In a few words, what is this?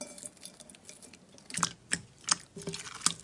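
slime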